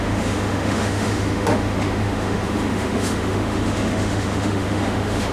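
Pencil strokes scratching faintly on drawing paper during shading, over a steady low hum, with one sharp tap a little under one and a half seconds in.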